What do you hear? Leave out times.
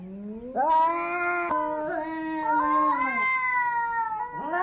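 Two domestic cats yowling at each other in a territorial standoff: long, drawn-out, wavering howls.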